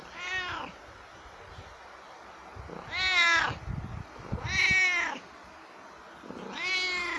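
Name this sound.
cat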